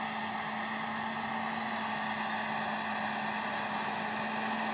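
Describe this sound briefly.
Heavy farm machinery working in the field: a steady diesel engine drone with whining tones from the running machinery.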